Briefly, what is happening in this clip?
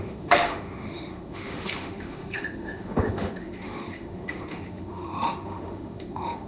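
Close-up eating sounds: chewing and the clicks of steamed clam shells being pulled apart by hand.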